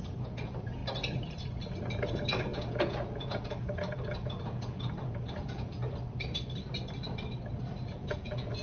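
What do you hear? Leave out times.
Glassware being handled during a titration: small irregular clicks, taps and scrapes of a glass flask on the ring-stand base and the burette stopcock, over a steady low hum.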